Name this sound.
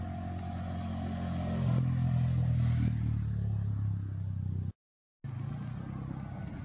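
vehicle engine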